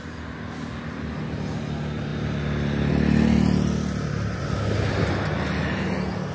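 Road traffic passing close on a street: a pickup truck and a motorcycle go by with engine and tyre noise. The noise builds to its loudest about three and a half seconds in, then slowly fades.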